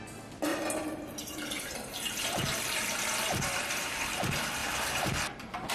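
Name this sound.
pouring water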